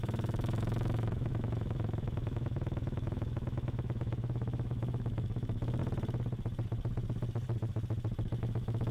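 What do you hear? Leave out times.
Yamaha LC135's single-cylinder four-stroke engine running through an open AHM M3 exhaust, revving up and down with the throttle.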